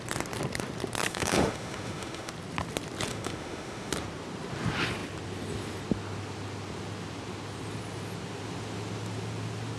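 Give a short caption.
Dry grass tinder and small sticks crunching and crinkling as they are handled and fed onto a smouldering fire of wet wood, with a few sharp cracks.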